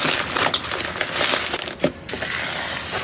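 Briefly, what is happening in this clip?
Slime being worked by hand, stretched, squeezed and pressed, giving sticky crackling and popping.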